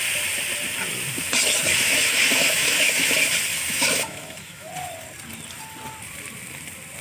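Potatoes and soya chunks sizzling in hot oil in a large aluminium wok, hissing loudly as chilli powder mixed with water hits the pan, with a couple of sharp metal spatula knocks. The sizzle drops away suddenly about four seconds in, leaving only a faint hiss.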